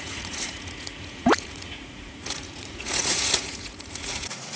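Pork belly being mixed with soy sauce and garlic in a bowl: a series of short noisy rustles, the biggest about three seconds in. A brief rising swoop about one and a half seconds in.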